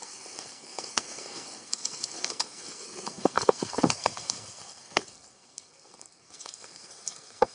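Dry reed stems crackling and snapping as they are pushed aside by hand, a thick run of sharp cracks about four seconds in, then a short lull before more scattered cracks.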